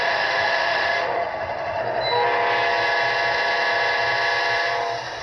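Sound system of an HO-scale Amtrak P42 model locomotive blowing its multi-chime horn: two long blasts and then a short one near the end, over a steady low diesel engine hum.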